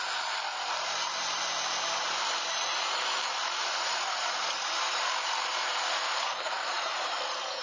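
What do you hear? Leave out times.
Power drill boring through a wooden frame board with a long bit.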